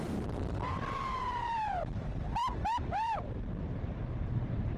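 Loud jet noise from a Boeing 747's four engines at takeoff power as it passes low overhead and climbs away. Over it a voice whoops, one long rising-and-falling call about half a second in, then three short whoops about two seconds in.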